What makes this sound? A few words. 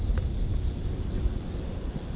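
river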